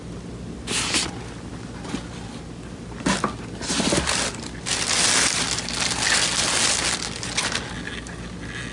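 Clear plastic packaging crinkling and rustling as it is handled, in several bursts starting about half a second in. It is loudest in the middle, with one sharp crackle near the end.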